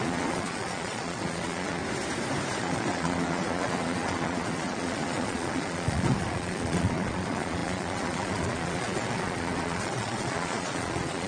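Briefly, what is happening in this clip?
Industrial crusher machine grinding material: a loud, steady crunching, rushing noise with a faint hum of the machine under it and occasional sharper cracks.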